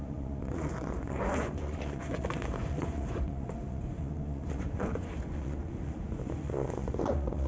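Steady low rumble in an empty underground car park, with scattered soft clicks and scuffs and two sharper ones near the end.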